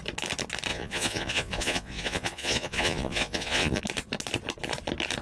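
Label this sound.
plastic bag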